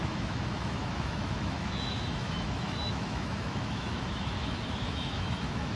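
Steady distant city traffic noise heard from high above: an even low rumble with hiss, and a few faint, short high tones.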